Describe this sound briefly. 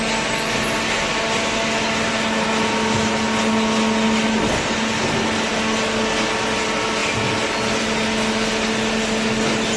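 Horizontal cardboard baler running: a steady machine hum with a constant drone under an even noisy wash.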